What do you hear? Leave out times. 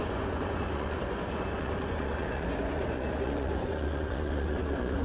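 Peterbilt semi truck's diesel engine running at low idle with a steady low rumble while the truck creeps slowly forward.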